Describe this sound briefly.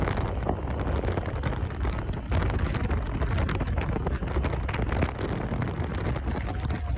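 Heavy wind buffeting the microphone of a phone carried on a moving motorcycle: a loud, steady rush of wind noise.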